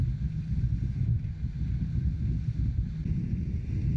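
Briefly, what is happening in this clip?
Speedboat running fast on the water: wind buffets the microphone in a steady, fluttering rumble over the rush of the boat's wake and spray.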